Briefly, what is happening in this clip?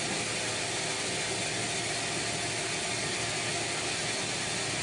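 Band sawmill cutting through a weathered teak log: the motor and steel band blade run steadily under load.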